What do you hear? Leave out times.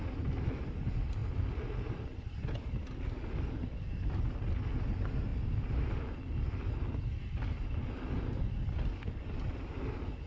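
Mountain bike riding down a dirt flow trail.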